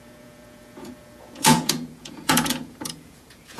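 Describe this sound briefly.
Sherwood DD-1010C cassette deck's transport keys and cassette doors being worked: a string of sharp plastic clicks and clunks in several clusters as buttons are pressed and a door pops open.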